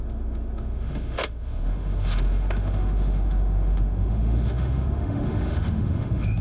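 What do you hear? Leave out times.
Steady low engine and road rumble inside a campervan's cab while driving in town.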